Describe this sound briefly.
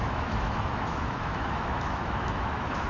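Steady low rumble with a hiss over it, unbroken: a crane's engine running as it hoists a load.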